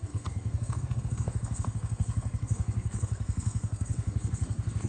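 Motorcycle engine running, a fast even low thumping, with a few faint sharp ticks scattered over it.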